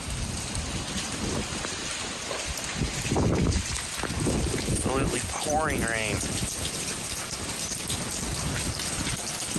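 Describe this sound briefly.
Rain falling, with gusts of wind buffeting the microphone as low rumbling thumps.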